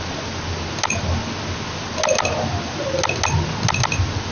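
Computer mouse clicking: a single click about a second in, then three quick pairs of clicks.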